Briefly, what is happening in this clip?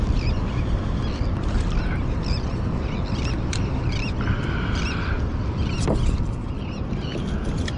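Wind rumbling on the microphone and water slapping a fishing kayak's hull while a hooked fish is reeled in on a baitcasting reel, with scattered short high squeaks.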